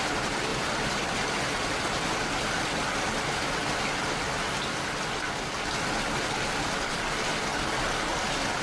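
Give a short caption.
Steady rain falling, a dense even hiss of drops.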